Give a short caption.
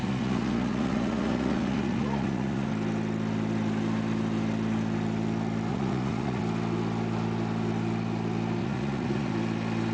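Compact farm tractor's diesel engine running steadily as the tractor is driven.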